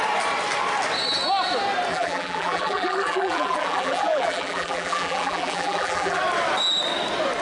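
Spectators and coaches shouting in a gymnasium during a wrestling bout, many voices overlapping at once. There is a thud about one and a half seconds in, and a few short high squeaks.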